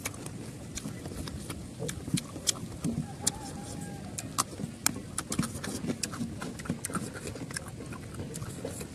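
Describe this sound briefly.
Close-miked eating by hand: chewing and mouth noises in many short sharp clicks, with fingers gathering rice on a banana leaf.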